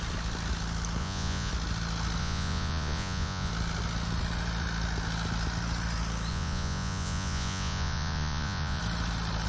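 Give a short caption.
A fish pond's paddlewheel aerator running with a steady, unchanging low motor hum.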